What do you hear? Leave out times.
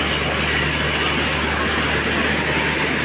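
Electric locomotive standing at a platform with its machinery running, giving a steady loud hum and rush that does not change.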